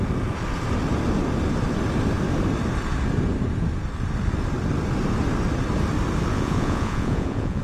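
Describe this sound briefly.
Suzuki DR250 single-cylinder motorcycle being ridden at road speed: a steady engine note under heavy wind rush.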